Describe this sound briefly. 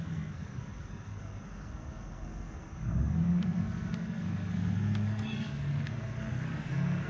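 Road traffic: a low engine hum.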